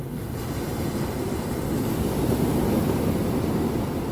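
Sea surf washing onto the beach, a rushing wash that swells to its loudest about halfway through and then eases.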